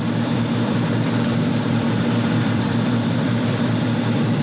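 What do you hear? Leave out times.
Light propeller aircraft's engine droning steadily, heard from inside the cabin on approach to land.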